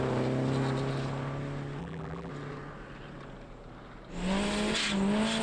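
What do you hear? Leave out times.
Turbocharged flat-four engines of Subaru Impreza WRX STI rally cars revving hard on a snow track, the pitch climbing and dropping with gear changes and throttle lifts over several passes.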